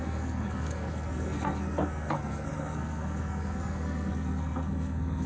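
Forklift engine running steadily, with three sharp knocks in quick succession about one and a half seconds in; its note shifts slightly just after them.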